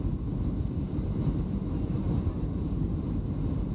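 Steady low rumble inside the cabin of a Boeing 737-700 airliner: engine and airframe noise with wheel rumble as the plane moves on the ground after landing.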